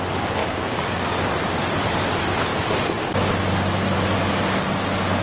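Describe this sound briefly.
Ocean surf breaking and washing in over beach rocks, a loud, steady rush of water.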